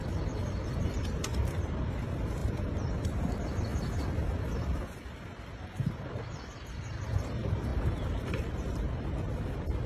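Outdoor forest ambience: a steady low rumble with faint, short high bird chirps now and then.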